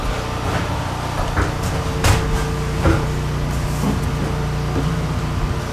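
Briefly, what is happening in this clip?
A few sharp knocks and clunks of handling while a corded work light is moved and hung.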